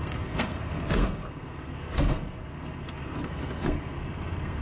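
Folding metal entry steps of a fifth-wheel RV being folded up and stowed: two loud clanks about a second apart, with a lighter knock just before them. Near the end a softer knock as the entry door is shut.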